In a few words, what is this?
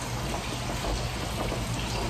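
hand tools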